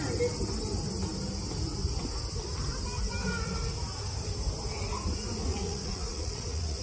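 Steady high-pitched chirring of an insect chorus.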